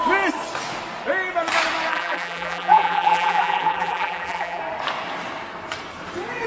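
Indoor ice hockey game: players shout short calls across the rink about a half and one and a half seconds in, with a longer held shout a little later and another near the end. Sharp clacks of sticks and puck on the ice and boards are scattered throughout.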